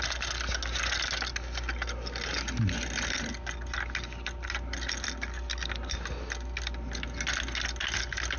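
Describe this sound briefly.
Hard plastic parts of a Transformers Titans Return Six Shot figure clicking and rubbing as it is handled and moved through its modes by hand: irregular clicks with a few stretches of scraping.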